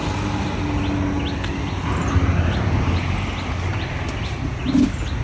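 Outdoor ambience: a low steady hum with a few short, high chirps, and one brief louder sound about four and a half seconds in.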